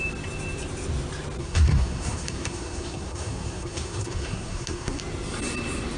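Conway Stewart 36 fountain pen nib writing faintly on paper, with a few small ticks. There is a soft low thump about one and a half seconds in.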